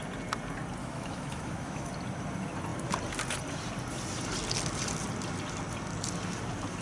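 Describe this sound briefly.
Kitchen tap running into a stainless steel sink as a bowl of wild onions is rinsed by hand, with splashing and light knocks.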